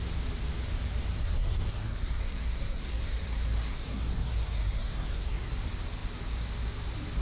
Taitung Airport, Taiwan - In the square outside the airport
In the square outside the airport
Taitung City, Taitung County, Taiwan, 30 October, ~12:00